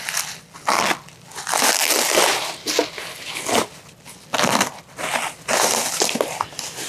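Bubble wrap and a plastic bag crinkling and rustling as they are pulled and torn off a small packed item, in irregular bursts with short pauses between.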